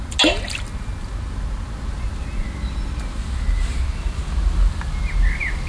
refrath, lustheide, garten, feuerschale
soundmap: refrath/ nrw
sonntags nachmittags garten atmosphäre, verkehrsresonanzen, vögel, steine fallen in die wasser gefüllte feuerschale
project: social ambiences/ listen to the people - in & outdoor nearfield recordings